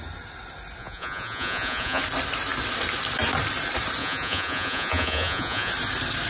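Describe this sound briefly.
Pakoras deep-frying in hot oil.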